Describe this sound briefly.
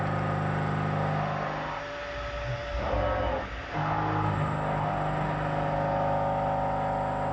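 CNC milling cutter cutting metal.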